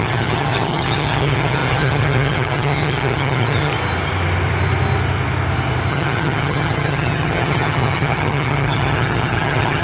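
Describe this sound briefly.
Diesel train running: a steady low engine drone under the rumble and noise of the ride.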